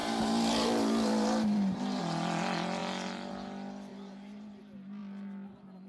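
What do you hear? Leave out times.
Rally cars on a tarmac stage, one after another, running hard towards the microphone and past.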